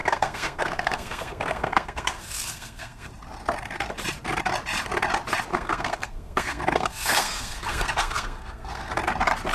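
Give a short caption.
Scissors cutting through a large sheet of pattern paper: a quick, irregular run of snips with the paper rustling as it is cut and handled.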